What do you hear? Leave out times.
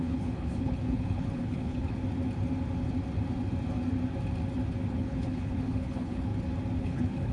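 Steady cabin drone of an Airbus A380 airliner in descent, heard from inside the cabin: jet engines and rushing airflow, with a low rumble and a constant hum.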